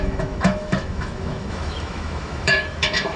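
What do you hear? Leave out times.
Irregular sharp metal clinks and taps of bolts and tools against the oil pan's edge, some briefly ringing, over a low steady rumble.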